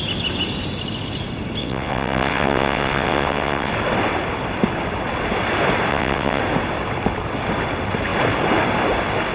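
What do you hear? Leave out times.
Small waves washing onto a sandy beach.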